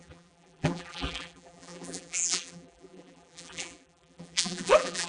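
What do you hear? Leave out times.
A pet animal calling in short, irregular bursts mixed with knocks.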